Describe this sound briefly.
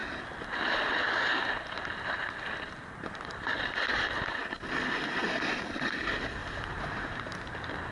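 Snowboard sliding and carving on packed snow: a continuous hiss of the base and edges on the snow.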